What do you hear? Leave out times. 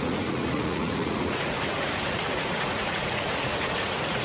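Rushing water of a mountain stream spilling over rocks and a small waterfall.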